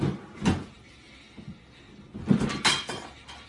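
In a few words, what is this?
trash can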